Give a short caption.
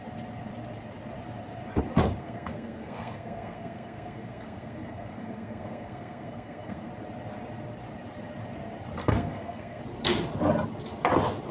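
Steady hum of commercial refrigeration equipment in a butcher's cold area, with a held mid-pitched tone.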